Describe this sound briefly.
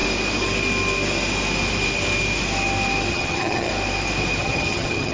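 Steady machinery ambience in an airport jet bridge: a low hum under a constant high-pitched whine.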